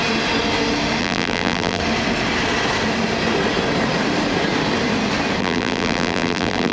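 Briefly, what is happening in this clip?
Empty steel coal hopper cars of a freight train rolling past, their wheels on the rail making a loud, steady rolling noise with faint steady tones above it and no break.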